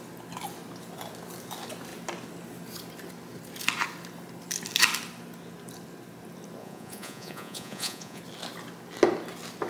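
Sounds of a meal at the table: a few sharp clinks and knocks of a spoon and ceramic bowls against plates, with crunching bites of food, over a low steady hum. The sound drops away abruptly near the end.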